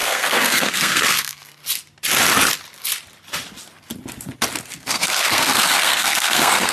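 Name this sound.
packing material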